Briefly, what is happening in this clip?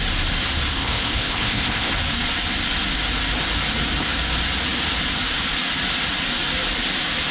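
Steady hiss of a steam locomotive with the rumble of a slow-moving train.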